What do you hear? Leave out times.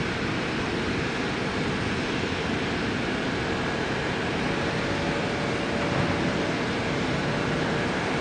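Bell Ranger helicopter's rotor and turbine making a steady rumble as it comes in low to land.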